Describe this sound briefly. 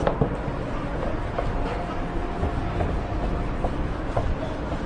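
Board eraser rubbing across a whiteboard, wiping off marker writing.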